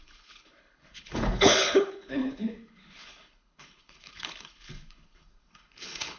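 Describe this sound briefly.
Irregular crinkling and rustling of craft materials being handled, broken by a few louder sharp crackles and clicks.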